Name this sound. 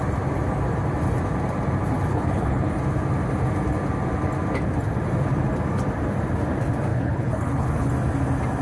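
semi truck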